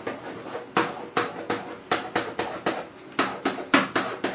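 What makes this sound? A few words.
whiteboard pen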